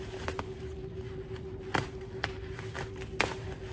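Scissors snipping through layered plastic bubble wrap: several separate sharp snips and crinkles spread over the few seconds, over a faint steady hum.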